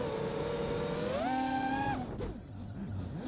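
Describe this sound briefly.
FPV quadcopter's four Emax RS2205 2300KV brushless motors and tri-blade props whining, heard from on board, the pitch rising and falling with throttle.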